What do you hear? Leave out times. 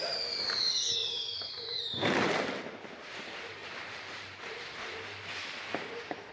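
Distant fireworks.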